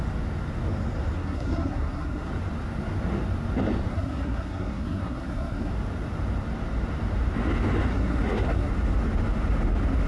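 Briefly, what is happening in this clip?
Keikyu New 1000 series train's Siemens GTO VVVF inverter sounding its rising stepped 'doremifa' scale as the train accelerates, heard inside the car over the motor and wheel rumble.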